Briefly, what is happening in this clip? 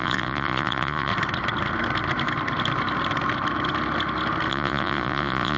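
Motorcycle engine running steadily at cruising speed, its pitch drifting only slightly, mixed with steady wind and road noise.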